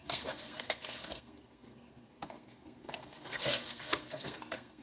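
Intermittent rustling and a few soft clicks as a cat shifts in a cardboard box on top of packaging, the busiest stretch about three to four seconds in.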